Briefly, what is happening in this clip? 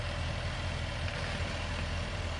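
Range Rover Sport's engine running at low revs as the SUV crawls over a rocky trail.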